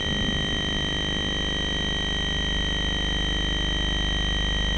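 Steady electrical hum and high whining tones from an analog nest-box camera's audio line, with a brief low crackle of disturbance in the first second or so.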